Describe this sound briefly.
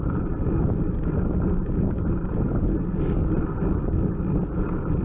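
Steady low wind and road rumble on the microphone of a camera mounted on a road bike climbing at about 10 mph, with a few faint clicks scattered through.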